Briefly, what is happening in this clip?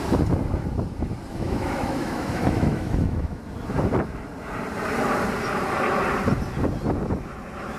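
A formation of Aermacchi MB-339 jet trainers flying past.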